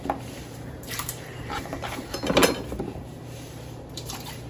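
Light kitchen clatter: a few scattered knocks and clinks of utensils and dishes, the strongest about halfway through, over a steady low hum.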